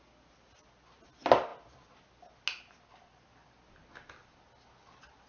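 Two sharp clicks of hard plastic as a drawing tablet's pen stand is handled and closed, the first about one and a half seconds in and the louder, the second about a second later, followed by a few faint ticks.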